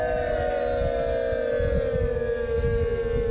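A group of people yelling one long, held cheer together, several voices overlapping, the pitch slowly sinking.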